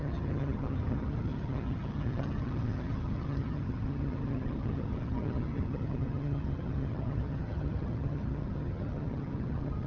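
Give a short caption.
Urban street traffic noise.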